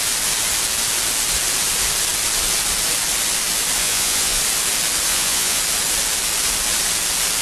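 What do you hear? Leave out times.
Steady hiss of static with a faint low hum underneath.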